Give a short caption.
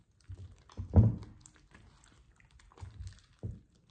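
Slime being squeezed, pressed and stretched by hand: irregular wet squelches and sticky pops with low thumps, and a denser run of sharp crackling clicks in the later part.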